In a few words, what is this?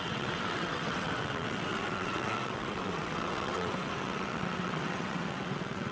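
traffic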